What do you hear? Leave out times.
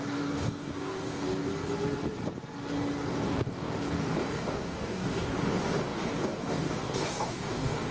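Inside a Budd-built Metrorail rapid transit car as it rides along.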